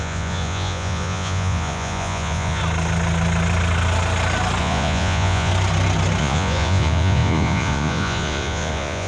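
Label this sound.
car engine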